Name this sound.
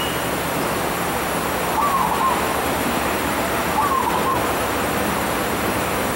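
bird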